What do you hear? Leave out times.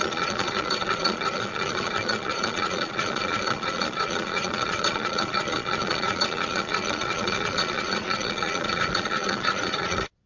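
Model geared oscillating engine running fast and rather noisy: a rapid, even mechanical clatter with a steady high whine.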